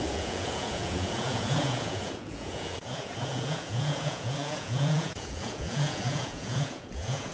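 Large sawmill band saw running, its blade cutting lengthwise through a big log of red incense wood with a steady rasping hiss. Short low hums come and go in the second half.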